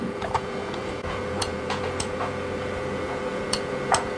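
Computer mouse clicking: about half a dozen sharp, irregularly spaced single clicks while a web page is browsed, over a steady low hum.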